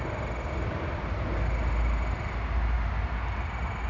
Wanheimer Str., Düsseldorf, Deutschland - Zikaden (?) in Deutschland
Gewerbepark in Duesseldorf - Lichtenbroich german cicades (or what's that?)
4 September 2021, 22:56